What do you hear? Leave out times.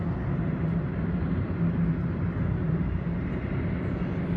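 Steady road and engine noise inside a car's cabin while driving at highway speed, mostly low in pitch and unchanging.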